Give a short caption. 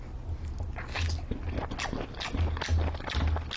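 Close-miked chewing and crunching on a piece of oven-baked chicken coated in cheese powder.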